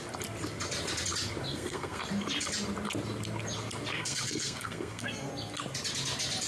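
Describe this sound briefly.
Wet mouth sounds of two people eating ripe mango slices: smacking, sucking and slurping, with many short wet clicks.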